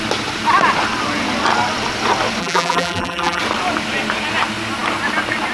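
Indistinct voices of players and spectators calling around a baseball field, with one sharp smack about half a second in.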